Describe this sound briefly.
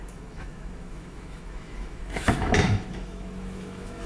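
Scattered knocks and clinks of bar clamps and tools being handled on a wooden workbench.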